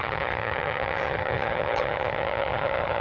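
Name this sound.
jet engine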